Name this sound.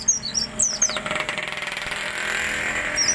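songbird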